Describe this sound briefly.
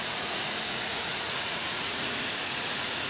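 Pro Stock pulling tractor's turbocharged diesel engine running flat out under full load while dragging the sled, growing gradually louder.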